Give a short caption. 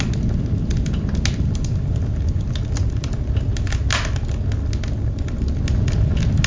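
Wood fire crackling, with scattered sharp pops over a steady low rumble.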